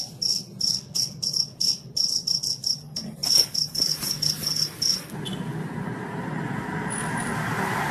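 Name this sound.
cricket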